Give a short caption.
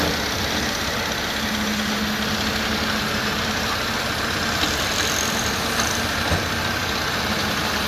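Caterpillar tracked hydraulic excavator's diesel engine running steadily while it digs, with a couple of sharp knocks.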